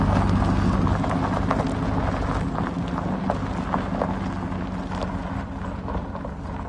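Cadillac Escalade's engine running as the SUV pulls away, fading out, with gravel crackling and popping under its tyres.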